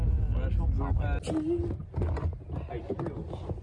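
Voices talking over the steady low rumble of a moving car's cabin.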